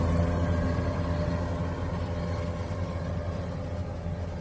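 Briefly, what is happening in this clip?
Kubota rice combine harvester's diesel engine running steadily while it cuts and threshes, growing gradually fainter as the distance to the machine grows.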